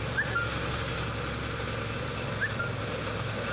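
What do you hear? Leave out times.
Truck engine running steadily under load while climbing a hill road, heard from inside the cab, with the even rumble of the drive.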